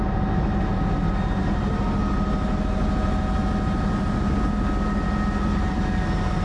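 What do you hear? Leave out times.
Helicopter cabin noise in flight: the steady, loud drone of the rotor and engine with a high whine held through it, heard from inside the cabin.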